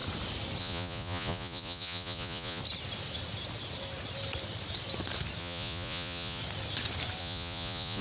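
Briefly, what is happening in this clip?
Small birds chirping in quick high trills.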